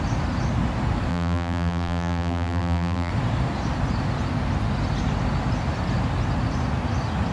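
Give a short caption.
Steady outdoor background noise, mostly a low rumble, with faint short high chirps now and then.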